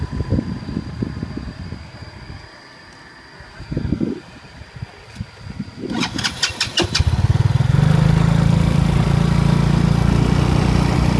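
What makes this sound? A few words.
motorcycle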